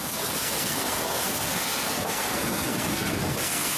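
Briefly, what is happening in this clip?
Ocean surf.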